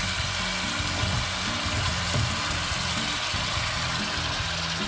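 Chicken broth pouring from a can into a hot pan of frying mashed tofu and shrimp, a steady hiss of liquid.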